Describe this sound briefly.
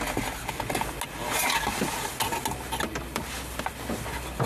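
Small sharp plastic clicks, taps and scrapes at irregular intervals as a screwdriver pries red plastic retainer clips out of a hard plastic windshield-cover housing. Hands handle the plastic parts.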